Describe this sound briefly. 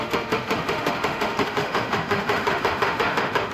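Hydraulic rock breaker on an excavator arm pounding rock in rapid, even blows.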